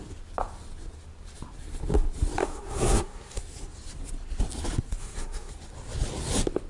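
Shoelaces being tied on a sneaker: a string of short rubbing swishes as the laces are pulled and drawn tight through the eyelets.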